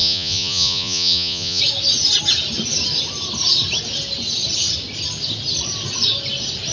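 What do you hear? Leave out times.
Birds chirping continuously in a dense, high twittering chorus.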